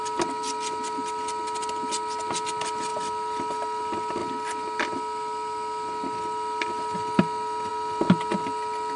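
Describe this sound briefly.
Scattered knocks and clicks of floor tile-setting work, with tools and plastic leveling clips being handled, over a steady whine.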